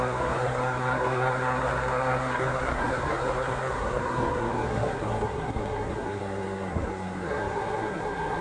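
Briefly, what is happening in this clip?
Motor scooter's small engine running at speed.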